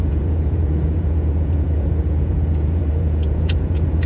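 Steady low drone of a car on the move, heard from inside the cabin: road and engine noise, with a few faint clicks near the end.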